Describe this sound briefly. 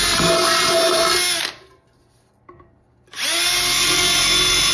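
Milwaukee cordless drill boring holes through the side of a metal cooking pot: four long runs with short pauses between them, the motor's whine rising as each run starts.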